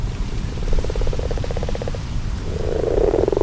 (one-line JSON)
{"title": "Malton, UK - frogs and toads ...", "date": "2022-03-12 23:10:00", "description": "common frogs and common toads ... xlr sass on tripod to zoom h5 ... time edited unattended extended recording ...", "latitude": "54.12", "longitude": "-0.54", "altitude": "77", "timezone": "Europe/London"}